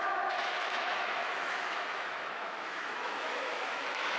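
Ice hockey play on a rink: a steady scraping hiss of skates on ice, with sharp clacks of sticks and puck about half a second in and twice near the end, and a brief shout at the start.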